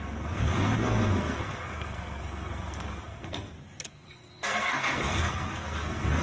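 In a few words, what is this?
diesel engine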